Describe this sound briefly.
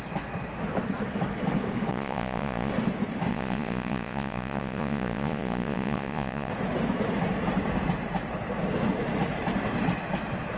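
Two passenger trains passing each other at close range: coaches rolling by with a steady clickety-clack of wheels over rail joints and a low rumble.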